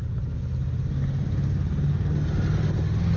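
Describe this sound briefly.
Lincoln stretch limousine driving by.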